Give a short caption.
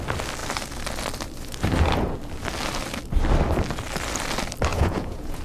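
Blocks of gym chalk crushed and crumbled in the hands.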